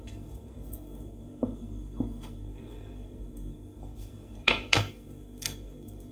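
Soft kitchen handling sounds: a plastic squeeze bottle of sauce squeezed onto flatbread, with a few faint knocks, then two sharp clicks close together about four and a half seconds in as the bottle is handled and set back on the counter.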